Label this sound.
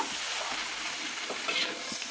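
frying meat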